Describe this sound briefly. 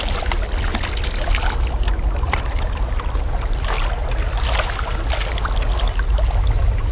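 River water sloshing and splashing around a wading angler, over a steady low rumble of current close to the microphone.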